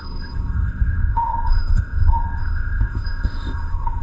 lippstadt, light promenade, installation the mediator
the installation is part of the project light promenade lippstadt curated by dirk raulf
further informations can be found at:
sound installations in public spaces
17 October 2009, 14:18